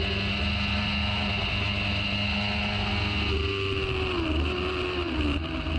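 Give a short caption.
Sport motorcycle engine running hard at track pace over steady wind rush.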